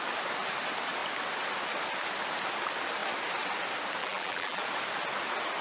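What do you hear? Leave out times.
Light rain falling, a steady even hiss of drops that does not change.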